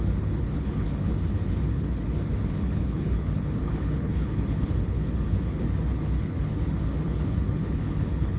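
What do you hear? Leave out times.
Inside the cabin of a McDonnell Douglas MD-88 airliner in flight, a steady low rumble of its rear-mounted Pratt & Whitney JT8D turbofans and rushing air, with a faint high whine above it.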